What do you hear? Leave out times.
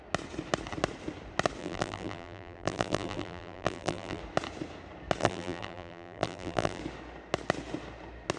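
Fireworks display.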